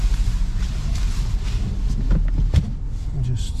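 Low, steady rumble of a car moving slowly, heard inside the cabin, with a sharp knock nearly three seconds in.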